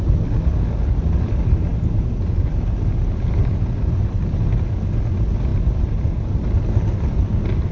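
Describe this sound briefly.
Steady low rumble of background noise in a covered multi-storey parking garage.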